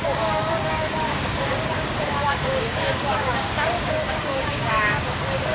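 Steady low rumble of road traffic, with people talking over it throughout.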